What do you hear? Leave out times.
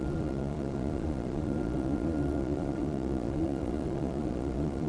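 Steady jet engine and airflow noise of an Airbus A320 heard inside the cabin: a constant rush with a steady, unchanging hum.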